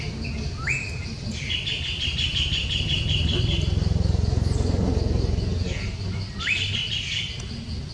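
A songbird calling twice, about six seconds apart: each phrase is a short rising whistle followed by a rapid trill. Under it runs a steady, fast-pulsing insect buzz and a low background rumble.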